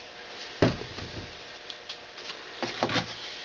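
Handling knocks on a hard work surface as a plastic glue bottle and a cardboard rocket body tube are put down and picked up: one sharp knock about half a second in, then a quick cluster of lighter knocks near the end, over a faint steady hum.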